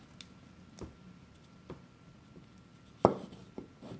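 Small steel parts of an Ithaca Model 37 trigger group clicking against the housing as the hammer is worked into place by hand: a few light clicks, with one sharper click about three seconds in.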